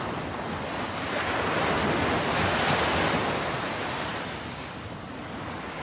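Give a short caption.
Ocean surf.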